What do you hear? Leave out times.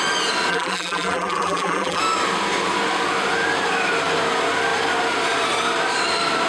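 Ameribot 720 robot vacuum cleaner running as it drives across a hard floor: a steady whir of its suction fan and brushes, with a thin whine that wavers in pitch.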